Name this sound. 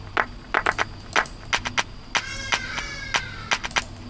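drum machine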